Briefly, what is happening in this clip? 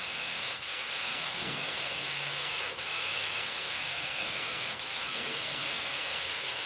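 Compressed-air gravity-feed spray gun spraying primer, a steady hiss of air and atomised paint. It breaks off briefly several times as the trigger is let go between passes.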